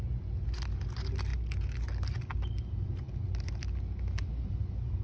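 A clear plastic bag crinkling and crackling as it is handled, in a flurry of sharp clicks lasting a few seconds, over a steady low background hum.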